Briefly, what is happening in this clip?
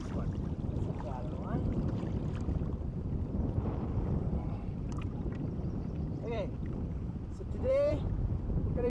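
Wind buffeting the microphone over water slapping against a small boat's hull, a steady low rumble, with a few short voice exclamations.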